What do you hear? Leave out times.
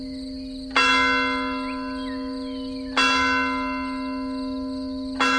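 A church bell tolling.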